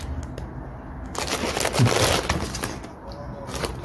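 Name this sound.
foil packets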